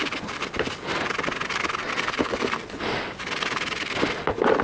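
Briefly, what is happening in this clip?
Sponge's green scouring pad scrubbing the metal handles of an old can opener, a faint rasping scrub.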